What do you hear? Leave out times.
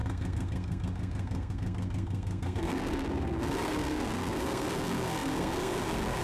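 Freshly broken-in turbocharged Subaru EJ25 flat-four idling with a rumble.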